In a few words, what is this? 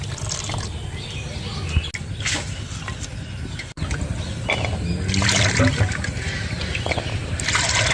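water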